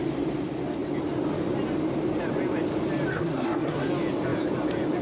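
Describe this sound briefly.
Steady roar of an airliner cabin in flight, with indistinct passenger voices under it.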